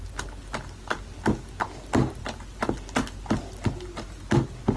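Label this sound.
slime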